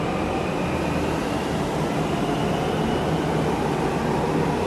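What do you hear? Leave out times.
Delhi Metro Blue Line train pulling out of the station.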